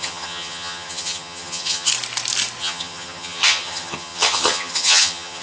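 Yellow plastic Kinder Surprise toy capsule being twisted and pried open by hand: a run of small plastic clicks and crackles, with a few louder snaps in the second half.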